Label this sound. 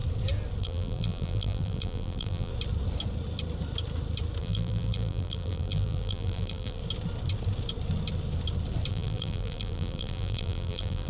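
turn signal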